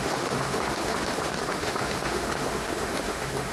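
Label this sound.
applause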